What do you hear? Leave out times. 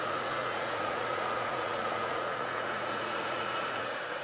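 Metal lathe running with emery cloth rubbing on the spinning steel shaft to polish it: a steady harsh hiss over a low hum.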